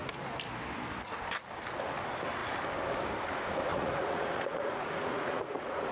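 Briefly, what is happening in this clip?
Skateboard wheels rolling over concrete in a steady rumble, broken by several sharp clacks of the board on the ground.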